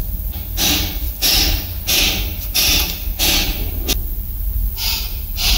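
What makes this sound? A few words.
threaded knob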